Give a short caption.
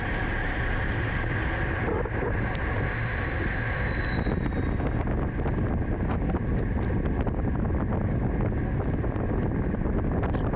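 Steady wind rushing over the microphone of a camera on a moving bicycle, with a loud, even road rumble underneath.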